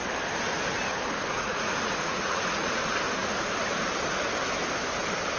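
Steady rush of a small stream's flowing water.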